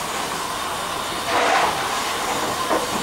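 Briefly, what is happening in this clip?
Steady steam hiss from a standing steam locomotive, with a few short sharp clicks and knocks scattered through it.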